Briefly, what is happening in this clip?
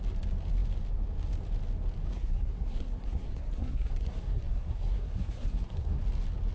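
Steady low rumble of road and engine noise inside a vehicle's cabin cruising at about 80 km/h on a rain-wet highway.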